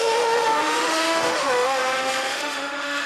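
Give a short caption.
Historic Formula One cars running at high revs through a corner, two passing one after the other.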